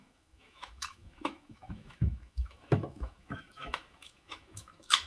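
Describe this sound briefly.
A person chewing a mouthful of spicy raw seafood salad close to the microphone.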